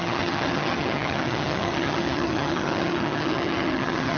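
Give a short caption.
Double-stack intermodal container cars of a freight train rolling steadily past: a continuous rumble and clatter of steel wheels on rail, with a steady low hum running under it.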